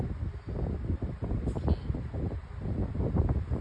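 Bentonite clay cat litter shifting and crunching under a cat's paws and nose in a plastic litter box: a run of irregular rustling scrapes.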